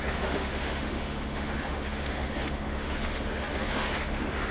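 Steady wind noise and water washing against the dike's rocks, over a steady low hum, with a few faint clicks from handling the fish and hook.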